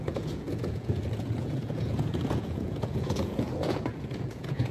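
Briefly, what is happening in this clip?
Urethane skateboard wheels rolling and carving on a wooden mini-ramp, a steady rumble broken by occasional knocks of the board, with a crowd chattering in the background.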